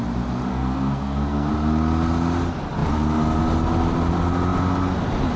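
Motorcycle engine accelerating hard: its pitch climbs, drops at an upshift a little under three seconds in, then climbs again and eases off near the end, over steady wind rush.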